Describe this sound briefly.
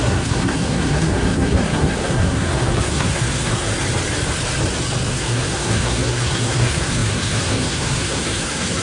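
Steam-hauled train behind a Hunslet Austerity saddle-tank locomotive running steadily along the line, a constant rumble of wheels on track with a hiss, heard from an open carriage window.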